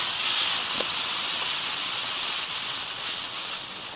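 Leftover scraps of potassium nitrate and sugar smoke mix, mostly the lower-nitrate batches, burning with a loud, steady hiss that tapers off just before the end.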